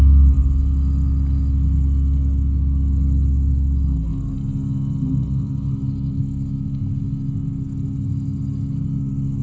Mt Ithome Monastery, Messini, Greece - Black Seas Messene on Mt Ithome
Final performance of Tuned City Ancient Messene in front of the monastery on Mount Ithome, Black Seas Messene by Steve Bates (CA), ILIOS (GR), Nikos Veliotis (GR), mixed with the local crickets. Olympus LS10 with primo omnis.